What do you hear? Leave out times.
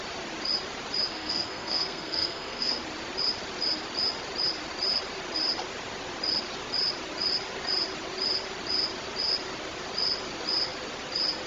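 An insect chirping steadily outdoors at night.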